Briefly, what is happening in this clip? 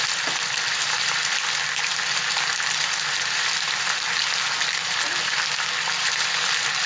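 Bacon strips frying in a Lodge cast-iron skillet: a steady sizzle with a constant scatter of small pops and crackles.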